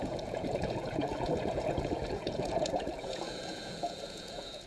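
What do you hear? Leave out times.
Scuba diver breathing through a regulator: a short hiss on each inhale.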